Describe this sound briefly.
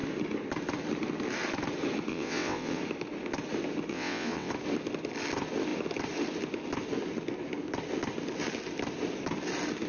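A fireworks display going off nonstop.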